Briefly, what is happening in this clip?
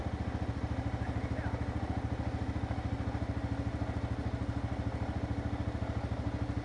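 Yamaha Grizzly ATV's single-cylinder engine running at a steady idle while its winch pulls a stuck quad out of soft sand.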